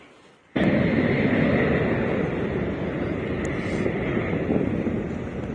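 Wind rushing over the microphone as a steady, loud noise, starting abruptly about half a second in. There is a single sharp click near the end.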